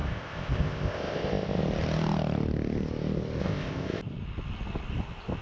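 Wind rushing over the microphone of a camera on a moving bicycle, with a motor vehicle's engine passing close by and swelling about one and a half to two and a half seconds in. The sound changes abruptly just over three and a half seconds in.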